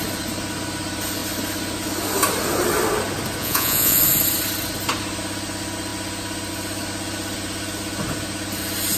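Jug palletizer running: a steady motor hum that swells once about two and a half seconds in as the gripper head travels, with a few sharp clicks and short hisses of air near the middle and near the end.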